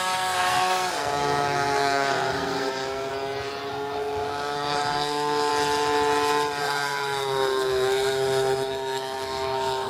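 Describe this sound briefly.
Radio-controlled model airplane motor running steadily, its pitch slowly rising and falling as the plane is throttled and flies around.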